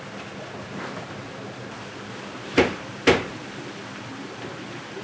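Wood being chopped or split: two sharp blows about half a second apart, over a steady rushing background noise.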